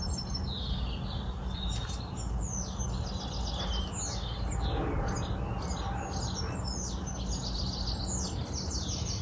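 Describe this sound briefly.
Small birds chirping and singing in quick trills, faint, over a low steady hum.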